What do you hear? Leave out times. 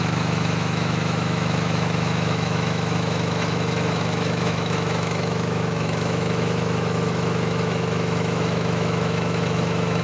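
Wheel Horse D-180 garden tractor's engine running steadily under load, driving a rear rototiller through its PTO clutch as the tines churn the soil.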